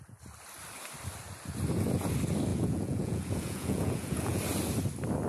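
Wind buffeting the microphone, turning to a loud low rumble about two seconds in, over the wash of small waves on a sandy shore.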